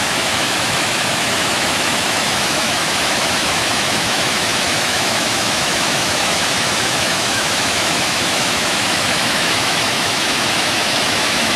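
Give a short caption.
Steady rushing of flowing water, an even hiss that does not change.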